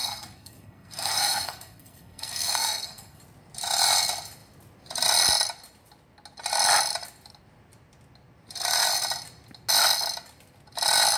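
Half-ton Vital manual chain hoist being worked by hand to lower a truck engine. Each pull of the hand chain gives a clattering rattle of chain links and ratchet clicks, about nine pulls a second or so apart, with a longer pause near the middle.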